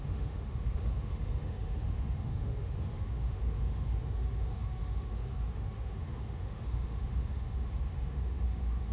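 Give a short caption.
Steady low rumble of engine and road noise inside a moving double-decker public bus.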